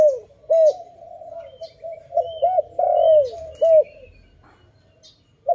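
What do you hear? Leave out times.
Spotted dove cooing in repeated phrases of short, rolling coos, with brief pauses between them.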